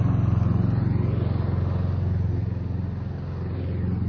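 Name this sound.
lawn mower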